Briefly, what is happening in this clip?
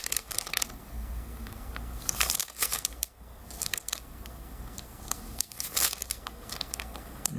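Foil trading-card pack wrapper crinkling and tearing as it is opened, with cards rustling in the hands.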